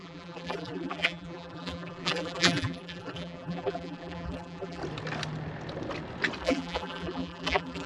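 Scattered clicks and knocks of a hook being worked out of a sheepshead's mouth and the fish handled on a fibreglass skiff deck, over a steady background hiss.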